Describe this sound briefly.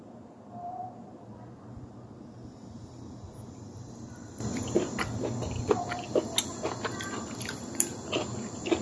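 Someone chewing a mouthful of stir-fried cuttlefish tentacles, peppers and crisp fried garlic slices.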